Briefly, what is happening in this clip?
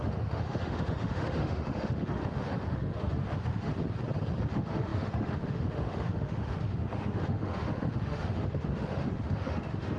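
Loud, steady wind noise on the microphone mixed with the rumble of a motorcycle and highway traffic while riding along a highway.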